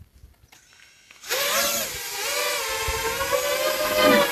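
A 5-inch FPV quadcopter's four brushless motors and propellers spin up suddenly about one and a half seconds in, after near silence. They then run with a steady, slightly wavering whine as the drone starts to lift off and move away.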